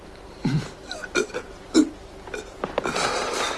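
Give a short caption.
A badly wounded man struggling to speak.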